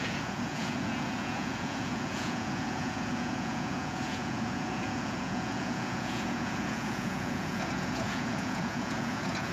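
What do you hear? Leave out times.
JCB 3DX backhoe loader's diesel engine running steadily under load as the backhoe arm digs soil, with a few faint knocks now and then.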